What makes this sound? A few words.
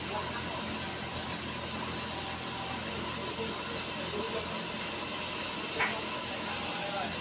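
band saw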